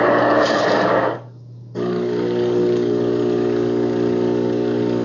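De'Longhi TrueBrew coffee maker at the start of a brew cycle. Its built-in grinder runs with a rough whirr and stops a little under one and a half seconds in. After a short pause the water pump starts with a steady electric hum and cuts off near the end.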